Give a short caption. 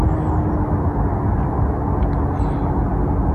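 Steady low rumble of distant traffic.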